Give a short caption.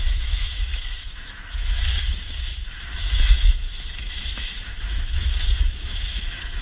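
Skis hissing and scraping over groomed, hard-packed snow while wind buffets the microphone with a low rumble.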